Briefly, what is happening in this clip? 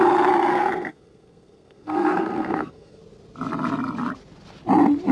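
Dromedary camel bellowing during mating, the couched she-camel calling as the bull covers her: a series of about seven loud calls, the first the longest, with short silences between.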